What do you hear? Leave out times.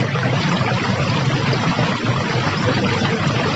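Steady, unbroken rushing of flowing water.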